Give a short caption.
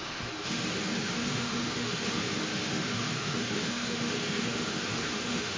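Bathroom sink tap running hot water.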